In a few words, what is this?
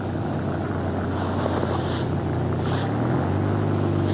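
engine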